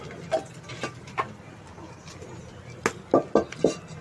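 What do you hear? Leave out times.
Aluminium wok knocking and clinking against a wood-fired stove as it is set down.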